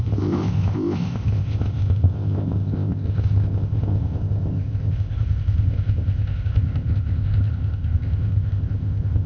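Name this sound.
motorcycle engine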